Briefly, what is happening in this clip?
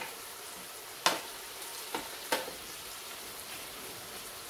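Diced bell peppers, green beans, onion and hot dog pieces frying in a little oil in a wok: a steady sizzle, with a few sharp knocks of a wooden spatula against the pan.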